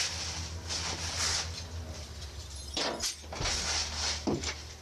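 1994 Ford F-150 pickup idling after a cold start in freezing weather, heard at the exhaust tip as a steady low hum. Short breathy puffs come over it, and there are a couple of sharp knocks about three and four and a half seconds in.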